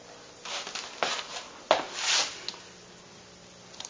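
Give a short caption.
A cat biting and crunching a dry whole wheat cracker.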